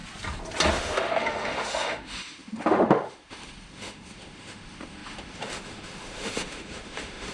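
A football boot is worked off a shoe last and handled, with rustling and scraping of the upper. There is a louder scrape about two and a half seconds in, then quieter handling.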